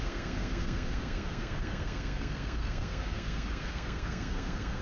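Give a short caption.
Rain falling on a city street with road traffic running.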